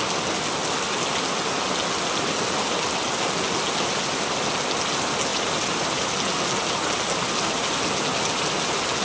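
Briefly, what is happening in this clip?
Steady rain falling: an even hiss sprinkled with fine ticks of drops.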